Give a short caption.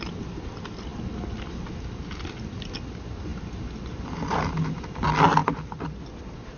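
Close-miked eating and handling sounds of macarons: soft chewing and small clicks as macarons are picked up from the table.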